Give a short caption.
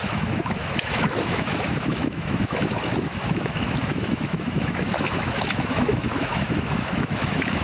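Steady rush of river water through riffles around a moving kayak, with wind buffeting the microphone of the camera on the kayak's deck.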